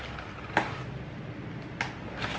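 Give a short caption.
Fingernails picking at and peeling packing tape off a small cardboard box, with cardboard scraping and rustling.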